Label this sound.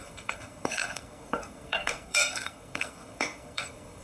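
spoon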